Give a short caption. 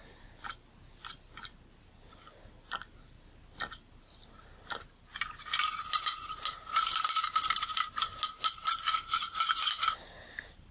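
Lighter fluid squirted from its can into a small stainless steel cup: a few scattered drips and taps.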